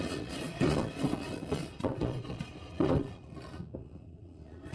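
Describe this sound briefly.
Popcorn popping in a covered frying pan with a glass lid.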